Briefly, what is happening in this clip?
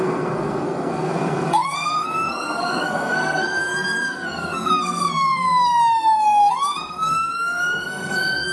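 A 2002 Volvo FL220 fire engine's diesel engine running as it pulls away.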